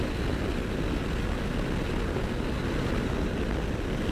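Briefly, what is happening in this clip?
Honda NC750X's parallel-twin engine rumbling steadily as the motorcycle rides along at road speed.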